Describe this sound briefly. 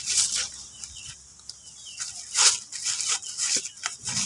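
Scratchy, irregular rubbing and scraping as slimy catfish are scrubbed with ash inside a folded leaf against gritty ground, to strip off their slime.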